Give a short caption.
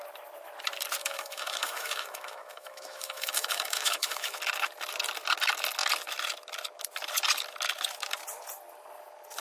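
Orange fabric covering being handled and peeled off a van door trim board: irregular rustling and crinkling, with light clicks and knocks of tools and the board on a wooden bench. A faint steady tone runs underneath.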